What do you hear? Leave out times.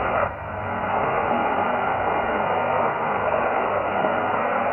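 Yaesu FTDX10 receiver hiss on 20 m SSB with the AMP1 preamp on: faint self-noise of the receiver with no antenna.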